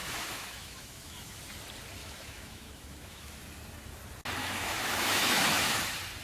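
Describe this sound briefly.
Small waves breaking gently on a sandy shore, each washing up the sand with a soft hiss.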